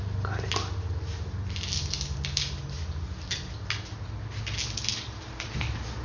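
A cat's paws and claws scrabbling and tapping irregularly on a laminate floor, with the rustle of her cloth recovery suit, as she moves about after a spay.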